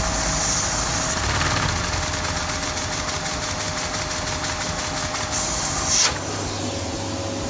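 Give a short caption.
LEGO two-cylinder vacuum engine running on a vacuum cleaner's suction: the cleaner's steady whine with a whistle, and the fast plastic clatter of the pistons and valves.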